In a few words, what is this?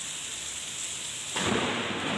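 rain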